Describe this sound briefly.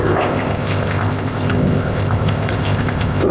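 Chicken caldereta sauce with coconut milk boiling in a stainless steel pan: steady bubbling, with a few light clicks and knocks.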